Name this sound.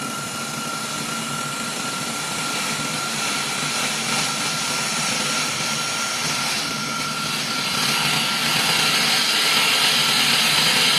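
wood lathe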